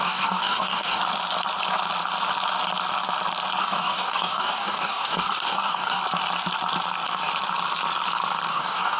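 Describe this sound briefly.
Block of ice melting in water, heard through contact microphones frozen inside it: a dense, steady crackle of tiny clicks and pops, with a few louder pops scattered through.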